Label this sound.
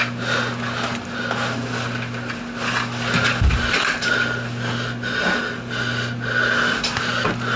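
breathing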